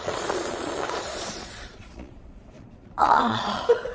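A woman's breathy non-speech sounds at the cold: a long hissing breath, then a short, louder shivering groan about three seconds in.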